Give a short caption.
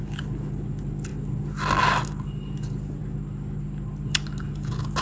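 Crispy bites and chewing of humidifier freezer frost.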